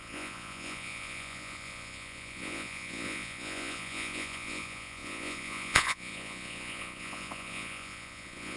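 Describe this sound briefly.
Yamaha YZ250F dirt bike's four-stroke single-cylinder engine revving up and down with the throttle, with chassis clatter.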